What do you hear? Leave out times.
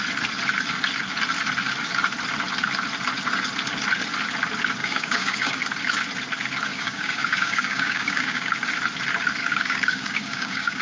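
Whole dorado fish deep-frying in a pan of hot oil: a steady sizzle thick with fine crackling.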